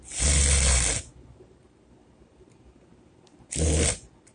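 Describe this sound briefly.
Homemade drill with a small brushed DC motor, its bit cutting into thermocol.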